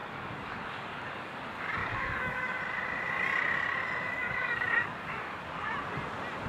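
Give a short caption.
Common guillemots calling on a crowded breeding ledge.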